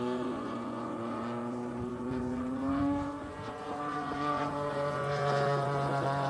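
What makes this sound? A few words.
model airplane engine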